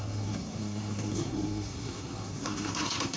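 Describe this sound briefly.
Scattered metallic clinks and taps of a wheel wrench and lug nuts as a car's front wheel is refitted, over a steady low hum.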